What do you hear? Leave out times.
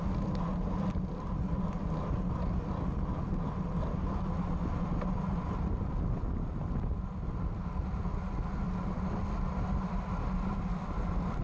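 Wind buffeting a bike-mounted action camera's microphone on a road bike riding at about 25 mph, with tyre and road rush: a steady, loud, low-heavy rumble.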